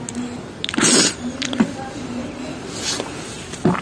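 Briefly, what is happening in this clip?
Hands scraping and patting sand.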